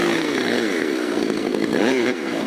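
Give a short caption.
Chainsaw felling a beech tree.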